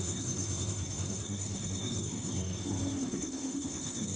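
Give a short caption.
Ultrasonic cleaning tank running with its liquid circulation pump: a loud steady hum with several high whistling tones above it, one of them slowly wavering in pitch.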